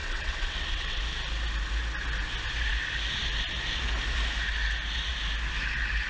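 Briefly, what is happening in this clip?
Racing kart engine heard from on board, running hard at high revs with a high, steady whine whose note dips and rises a few times through the lap. A heavy low wind rumble on the microphone lies underneath.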